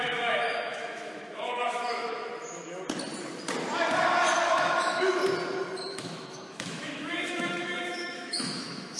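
A basketball bouncing on a wooden sports-hall floor as a player dribbles, under the shouts and calls of players and people courtside.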